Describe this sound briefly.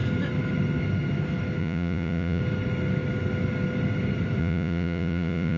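Boeing 737-800's CFM56-7B turbofan engines running steadily at idle as the jet taxis onto the runway, heard from inside the cabin over the wing: a low rumble under a steady whine of several tones, with no spool-up.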